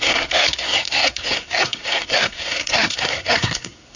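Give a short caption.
Hand bow saw cutting through a dead branch.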